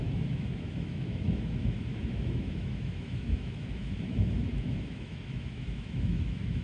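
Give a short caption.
A long, rolling peal of thunder.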